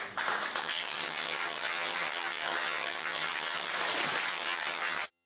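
Audience applauding steadily, cut off abruptly about five seconds in.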